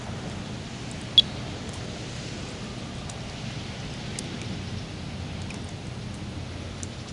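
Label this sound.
Geiger counter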